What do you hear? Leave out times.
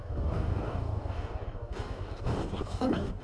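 Motorcycle engine running as the bike rides through shallow water over rocks.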